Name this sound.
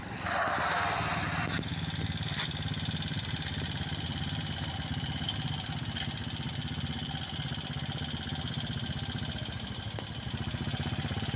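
motorcycle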